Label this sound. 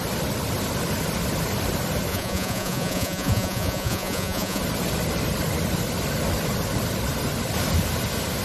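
waterfall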